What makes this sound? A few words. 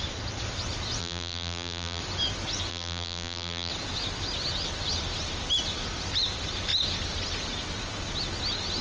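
songbird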